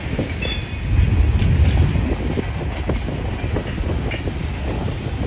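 Loaded rock train's open hopper cars rolling past: a steady low rumble with wheels clicking over rail joints. A brief high squeal comes about half a second in.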